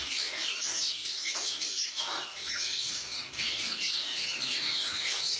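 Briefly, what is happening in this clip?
Many small caged parrots, cockatiels and lovebirds, chirping and chattering all at once in a dense, unbroken high twittering, with sharper single calls here and there.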